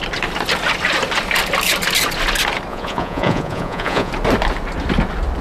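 Steel trowel scraping and working mortar against stone, a dense rasping run for the first half, then a few separate sharp knocks of trowel and stone, the loudest about three seconds in.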